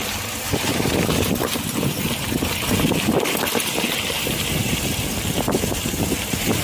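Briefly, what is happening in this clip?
Mountain bike rolling downhill over a rough dirt track: tyres rumbling.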